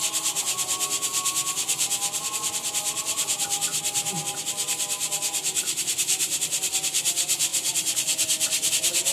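Roasted rice flour sifted through a fine mesh sieve, shaken back and forth by hand. The powder rasps on the mesh in a quick, even rhythm of about six strokes a second.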